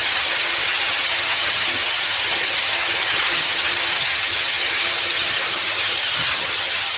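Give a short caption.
Chicken pieces sizzling steadily in hot oil in a frying pan as ground spices are stirred in with a spatula, with a few soft low bumps.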